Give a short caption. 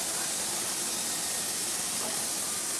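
Sawmill machinery running: a steady, loud, noisy din from the saws and dust collection, with a constant low hum underneath.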